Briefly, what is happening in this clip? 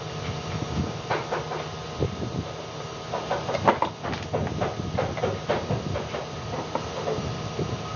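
Wooden linkage arms and steel bolts clicking and clattering as the arms are fitted onto bolts on a wooden toolbox.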